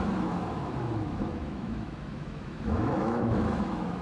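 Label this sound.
car exhaust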